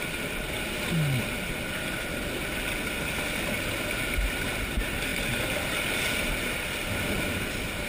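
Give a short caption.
Kayak being paddled through a sea cave: a steady wash of water sloshing and lapping around the hull, with a few dull knocks scattered through it.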